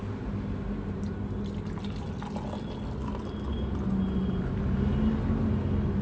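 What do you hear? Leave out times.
Hot pineapple-peel water poured through a metal mesh strainer into a glass mug, splashing as the mug fills, over a steady low rumble.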